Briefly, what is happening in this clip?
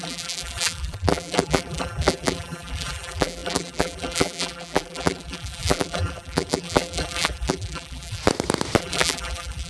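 Spinning Salute 30-shot firework cake firing.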